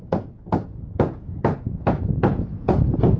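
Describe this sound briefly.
A hammer driving nails into the wooden planking of a dhow hull.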